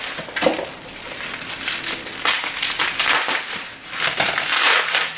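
Clear plastic wrapping crinkling and crackling irregularly as it is handled and pulled off a small bottle.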